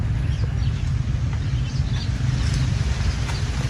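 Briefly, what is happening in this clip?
Outdoor ambience.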